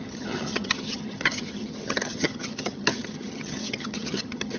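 Trading cards being flicked and slid one after another from the front to the back of a hand-held stack, giving light, irregular clicks and soft paper rustles.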